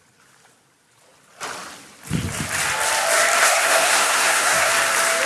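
A short splash of water from the baptistry a little before one and a half seconds in, then the congregation bursts into loud applause with a few long whoops over it.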